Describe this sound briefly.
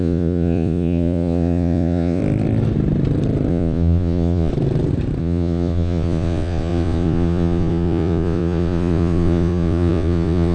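Aveta Ranger Max Explorer motorcycle engine running steadily while being ridden.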